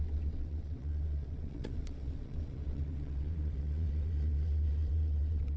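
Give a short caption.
Low rumble of a car moving slowly along a street, heard from inside the car: engine and tyre noise.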